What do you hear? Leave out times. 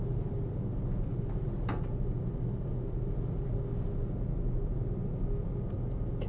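Steady low room hum.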